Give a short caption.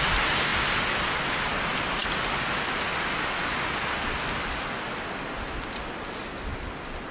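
Small stick campfire of ice-coated wood hissing steadily, with a few sharp crackles as the wet wood starts to catch.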